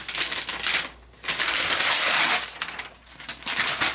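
Thin protective wrap being peeled off a new MacBook Pro and crumpled, a loud crinkling in three spells with two short pauses.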